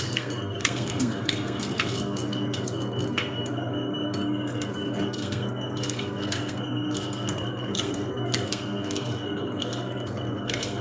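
Green chillies being sliced by hand with a small knife over a steel plate: irregular sharp clicks, about one or two a second, as the blade cuts through and the pieces drop onto the metal. A faint steady hum runs underneath.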